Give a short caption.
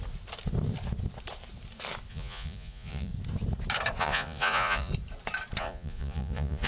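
Footsteps crunching through snow and dead leaves.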